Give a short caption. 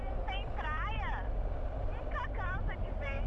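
Motorcycle engine and wind noise on a steady cruise at around 55 km/h, a continuous drone with rumble underneath, and short bits of wavering voice-like sound over it.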